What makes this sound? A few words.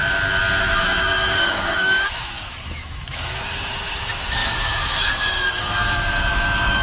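angle grinder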